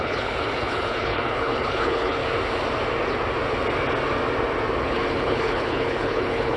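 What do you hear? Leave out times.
Claas Lexion 620 combine harvester running under load as it cuts and threshes grain.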